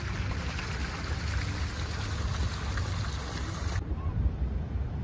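Water from a lion-statue fountain's spouts splashing into its stone basin, a steady hiss that cuts off suddenly about three and a half seconds in, over a low rumble of wind on the microphone.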